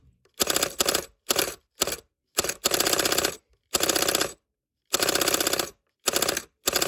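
Solenoid pusher of a select-fire Nerf Stryfe cycling on full auto: a rapid mechanical clatter in about ten short bursts, each under a second, with brief silences between.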